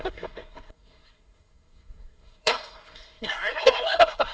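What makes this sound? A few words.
crash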